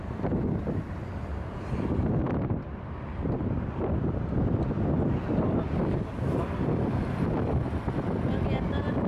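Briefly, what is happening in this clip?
Wind buffeting the microphone and road noise from a car driving along, rising and falling in irregular gusts.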